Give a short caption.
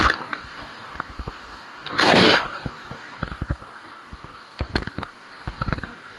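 Whitewater rapid churning and sloshing around an inflatable raft as it capsizes.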